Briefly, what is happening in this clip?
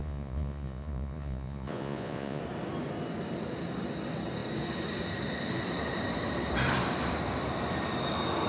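Inside a moving Glasgow Subway train, low running rumble.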